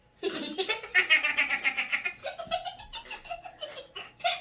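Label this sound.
laughter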